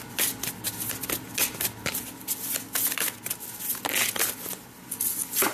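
A tarot deck being shuffled by hand: a run of quick, irregular card snaps, a little louder about four seconds in and again near the end.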